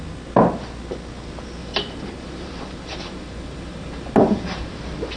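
A few scattered knocks and clinks of dishes and kitchen things being handled, with four sharper strikes a second or more apart; the two near the end are the loudest.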